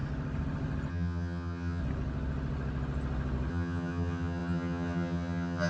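Vehicle engine running steadily, heard from inside the cab.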